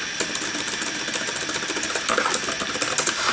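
Typing on the Acer Aspire Switch 11's detachable keyboard dock: a quick run of light key clicks, with a louder flurry about two seconds in.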